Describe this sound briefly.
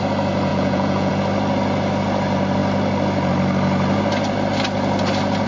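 JCB 3DX backhoe loader's diesel engine running steadily, its pitch shifting a few times as the machine manoeuvres.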